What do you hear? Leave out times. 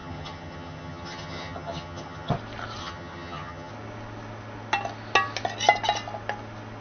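A metal spoon clinking and scraping against a batter bowl and a nonstick frying pan as bean-sprout pancake batter is scooped out and spread. The clinks come in two bunches, over a steady low hum.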